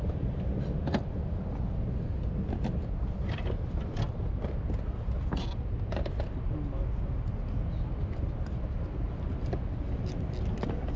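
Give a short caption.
Outdoor ambience: a steady low rumble with faint background chatter and scattered clicks and knocks of items being handled.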